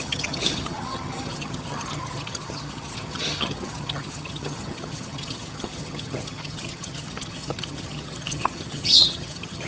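Shetland sheepdog licking and smacking at a hard lollipop: soft, wet clicks of tongue and lips on the candy, with one brief louder noise near the end.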